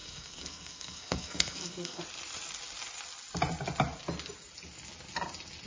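Potato cutlets sizzling in shallow oil in a non-stick frying pan, a steady hiss. Several short scrapes and knocks come through it as a silicone spatula lifts the cutlets out of the pan.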